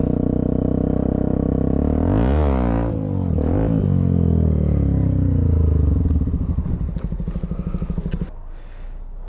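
Yamaha dirt bike engine running close to the microphone. Its revs dip and swing up and down around two and a half to three and a half seconds in as the bike slows, then it runs unevenly at low revs and falls silent about eight and a half seconds in.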